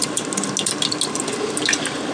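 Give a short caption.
Thick crushed tomatoes pouring from a can into a metal pressure-cooker pot.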